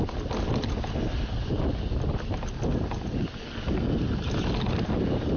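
Wind buffeting the microphone of a camera riding along on a mountain bike, over a rough, uneven rumble of tyres on the trail.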